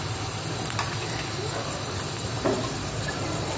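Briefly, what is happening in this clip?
Chopped onions frying in hot ghee in a pan: a steady, faint sizzle with a few small pops scattered through it.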